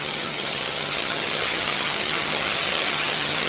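Steady rushing of an underground stream in a limestone cave, sounding like a waterfall and slowly growing louder.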